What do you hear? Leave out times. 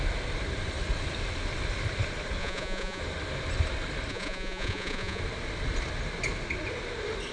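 Electric go-kart's motor whine rising and falling in pitch as the kart speeds up and slows through the corners, over a low rumble from the kart on the concrete track. A few short sharp knocks.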